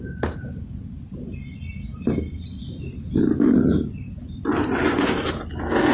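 Hands moving paintbrushes and small objects on a table: a sharp click, then a knock, then scraping and rustling as things are lifted and slid across the surface. Birds chirp faintly in the background.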